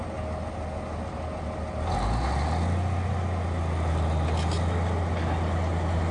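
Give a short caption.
Heavy diesel engines of a crawler bulldozer and a log truck idling steadily, with two faint metallic clicks.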